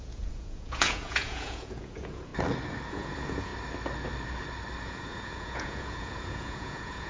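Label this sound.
gas burner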